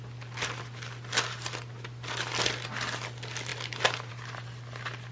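Thin sheets of collage paper rustling and crinkling as they are handled and sorted, in irregular bursts with a couple of sharper crackles, one about one and a half seconds in and one just past the middle.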